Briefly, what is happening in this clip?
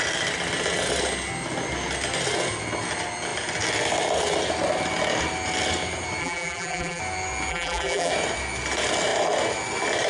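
Handheld electric mixer running on low speed, its motor giving a steady whine while the beaters churn butter and icing sugar in a bowl.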